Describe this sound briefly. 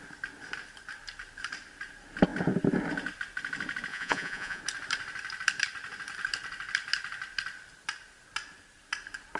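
Paintball markers firing in irregular pops and clicks, some in quick runs.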